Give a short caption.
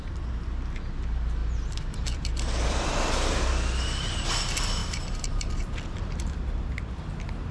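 A cat crunching dry kibble close to the microphone.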